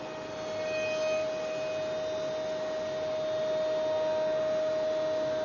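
Masterwood Project 323 CNC machining centre running: a steady whine that swells about half a second in.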